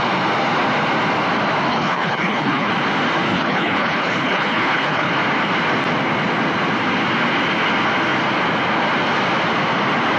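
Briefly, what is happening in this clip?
Twin MiG-21 turbojet engines of the Big Wind firefighting machine running at a steady output, with water sprayed into the exhaust jet. A constant rushing noise that does not change in pitch or loudness.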